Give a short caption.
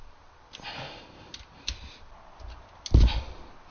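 Irregular metal-on-metal clicks and taps of a socket and long wrench working on the rocker-shaft bolts of the exposed valve train.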